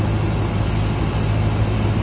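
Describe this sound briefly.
Cessna 172's piston engine and propeller running steadily, heard from inside the cockpit as a constant low drone.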